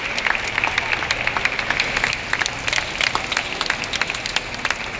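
Audience applauding, a crowd clapping with many separate claps.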